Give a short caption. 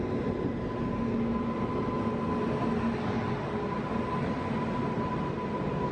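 Express passenger train running, heard from on board.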